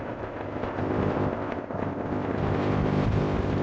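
Thunderstorm on an outdoor nest-camera microphone: a steady rushing noise of wind and rain, with the rumble of thunder fading in the first second.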